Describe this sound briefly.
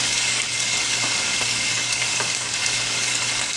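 Seasoned ribeye steaks sizzling steadily in hot avocado oil in a stainless steel pan. A few light clicks of metal tongs are heard as more steaks are laid in.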